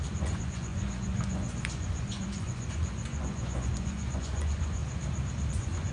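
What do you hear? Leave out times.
Crickets chirring steadily on one high tone, with scattered drips and light patter of rain.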